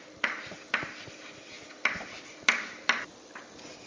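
Chalk writing on a chalkboard: a handful of short, sharp scratching strokes and taps with pauses between them.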